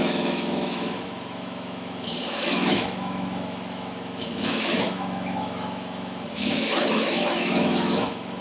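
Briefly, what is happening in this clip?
AGT WH12R mini excavator engine running steadily while the joystick controls are worked.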